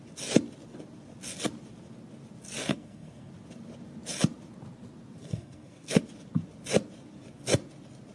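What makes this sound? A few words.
sponge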